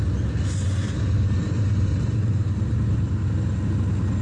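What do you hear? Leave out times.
Norfolk Southern GE diesel locomotives working a freight train across a bridge, giving a loud, steady, low engine drone. A few brief clicks sound over it.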